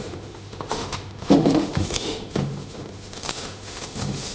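A cardboard trading card hobby box being torn open by hand: irregular crinkling and ripping of its packaging, with a fuller rip about one and a half seconds in.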